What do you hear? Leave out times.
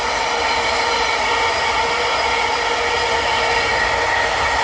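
Container wagons of a freight train rolling past on jointless track, the wheels giving a steady high squeal on the curve.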